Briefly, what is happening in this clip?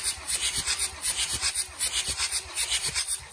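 Mercedes-Benz OM642 3.0 V6 turbodiesel being cranked over by its starter with a compression gauge fitted, for a cold compression test of the sixth cylinder.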